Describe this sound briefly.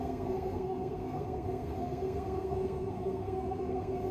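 Dubai Metro train running between stations, heard from inside the car: a steady rumble of wheels on rail with a held hum from the drive.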